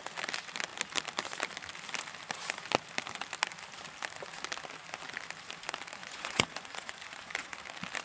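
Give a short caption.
Light rain falling steadily, a soft pattering hiss full of small drop ticks.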